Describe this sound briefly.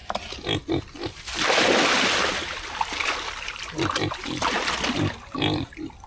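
Water splashing and sloshing in shallow muddy water.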